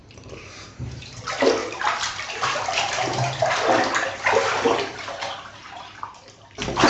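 Water rushing into a bathtub, starting suddenly and loud about seven seconds in. Before that come several seconds of uneven, noisy swishes.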